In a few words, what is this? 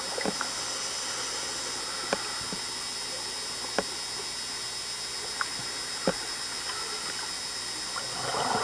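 scuba bubbles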